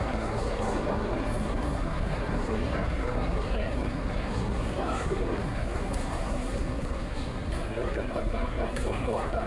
Minquan West Road Station, Taipei City - in the MRT stations